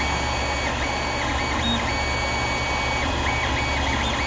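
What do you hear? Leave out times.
Creality Ender 3 3D printer running a print: its stepper motors whine in short tones that jump between pitches as the print head changes moves, over a steady low hum.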